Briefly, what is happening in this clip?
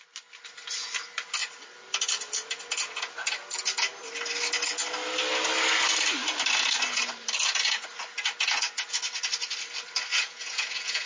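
Hand tools clinking, knocking and scraping on a bare steel truck frame: an irregular run of metallic clicks and knocks.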